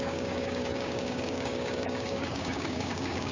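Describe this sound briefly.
First-generation Chevrolet Camaro drag car doing a burnout: the engine idles.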